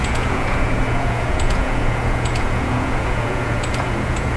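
A handful of faint computer clicks, several in quick pairs, from the mouse and keyboard during 3D modelling work, over a low steady electrical hum.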